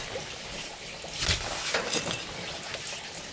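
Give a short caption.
A hoe chopping into loose soil.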